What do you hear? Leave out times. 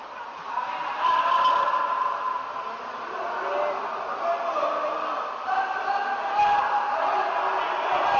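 Voices calling and shouting in a large indoor swimming-pool hall during a water polo game.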